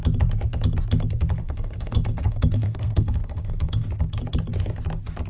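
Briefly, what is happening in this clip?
Continuous fast typing on a Keydous NJ98 hot-swap mechanical keyboard fitted with light, rubber-dampened Kailh BOX Deep Sea Islet switches: a dense run of keystroke clicks.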